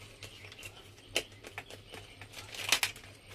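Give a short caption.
Outboard gearbox parts handled on a wooden floor: scattered light clicks and knocks.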